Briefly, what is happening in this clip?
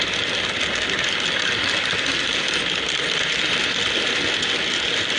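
Model freight train running past on the layout.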